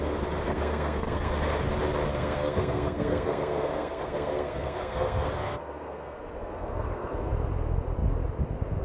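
A Navy LCAC (landing craft, air cushion) hovercraft running close by: its gas turbines, lift fans and ducted propellers make a loud, steady roar with a faint hum of steady tones. About two-thirds of the way through, the sound changes suddenly to a duller, more distant rumble with wind buffeting the microphone.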